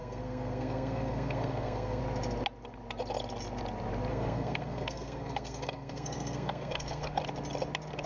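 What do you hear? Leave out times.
1948 Willys CJ2A's four-cylinder flathead engine running at low speed while the jeep crawls over rock, heard from on board.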